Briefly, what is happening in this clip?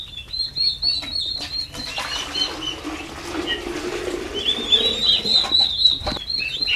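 Turkey poults peeping: many short, high chirps overlapping throughout.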